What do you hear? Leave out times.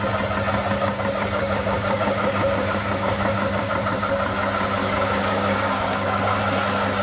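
Electric meat-and-bone extruder running steadily under load, its motor humming and its auger pressing damp feed mash through a fine die plate to make feed pellets.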